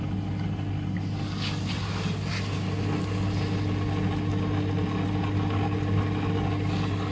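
Avenli inflatable spa's pump unit running with a steady electric hum, just switched on in antifreeze mode.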